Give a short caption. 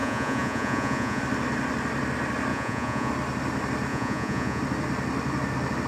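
Electric flour mill (atta chakki) running steadily while grinding grain into flour: a constant mechanical drone with a steady high whine.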